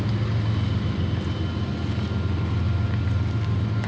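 Double-stack container freight train rolling steadily across a steel trestle, a constant low rumble of cars on the rails, with a sharp click near the end.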